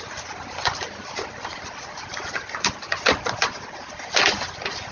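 A few faint, short clicks and rustles, about five spread over the pause, the loudest near the end, against quiet room tone.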